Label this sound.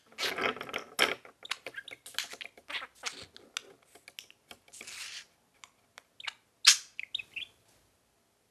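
budgerigar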